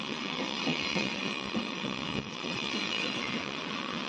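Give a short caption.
SNCF TGV inOui double-deck high-speed trainset pulling out and gathering speed past the platform.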